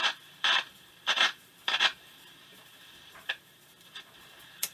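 Hallicrafters S-120 shortwave receiver being tuned across the band: four short bursts of station audio and static in the first two seconds as the dial passes signals, then a few fainter blips over a steady hiss from the speaker.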